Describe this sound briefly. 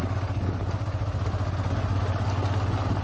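Motorcycle engine running steadily at low speed, a constant low drone.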